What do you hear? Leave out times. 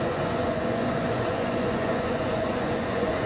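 Electric trains passing.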